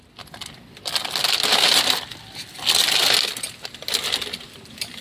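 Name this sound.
plastic rustling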